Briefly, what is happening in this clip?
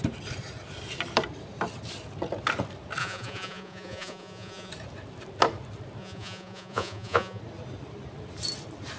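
Wooden chair parts knocking and clicking as an arm-rest side panel is handled and fitted into place.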